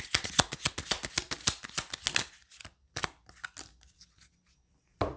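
A deck of tarot cards being shuffled by hand: a quick run of soft card clicks and flicks for about two and a half seconds, then slower, scattered clicks.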